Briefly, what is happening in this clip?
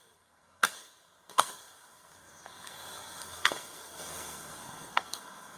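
Husqvarna hand-forged camp axe chopping bamboo canes at the base: five sharp, separate strikes at an uneven pace.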